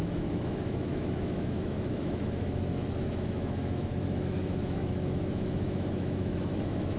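KMB bus's engine and very loud radiator cooling fan running steadily as the bus drives along, heard from inside the cabin as a continuous low hum.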